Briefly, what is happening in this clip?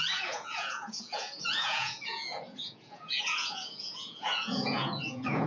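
Alexandrine parakeets squawking in a nest box: a rapid run of harsh, pitch-bending calls.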